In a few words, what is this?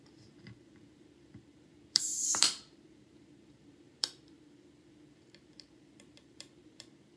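drink can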